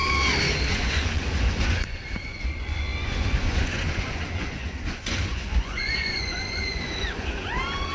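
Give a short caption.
A steel roller coaster train running on its track, heard from on board, with a steady deep rumble.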